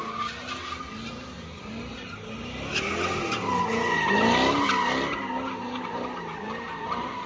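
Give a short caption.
A car spinning donuts on asphalt.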